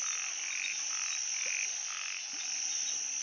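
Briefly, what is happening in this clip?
A chorus of frogs and narrow-mouthed frogs (อึ่ง) calling after rain.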